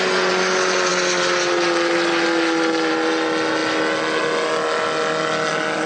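Kolm four-stroke boxer engine on a clipped-wing Cub model airplane, running steadily in flight, its pitch sinking slowly.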